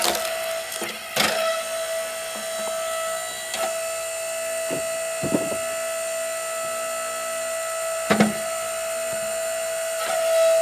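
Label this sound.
log splitter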